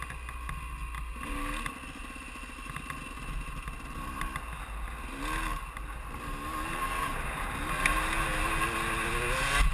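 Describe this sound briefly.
2001 KTM 200 EXC two-stroke dirt bike engine running under way.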